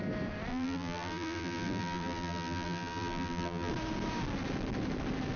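Electric motor and propeller of a Sky Surfer v5 RC plane whining in flight. The pitch steps up about half a second in as the throttle is opened, holds, then drops back near the end as the throttle is eased, against wind noise.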